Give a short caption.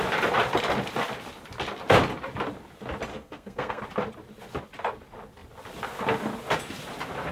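Goose decoys being shifted and pulled out inside an enclosed cargo trailer: irregular thunks and clatter with rustling.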